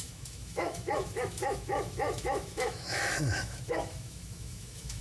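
Dog barking in a quick, even run of about nine barks, roughly four a second, then one more bark a second later; a dog asking to be let into the house. A brief whoosh about three and a half seconds in.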